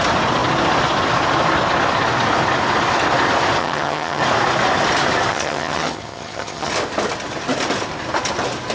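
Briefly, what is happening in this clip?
Sugar beets tipping off a truck into a reception chute.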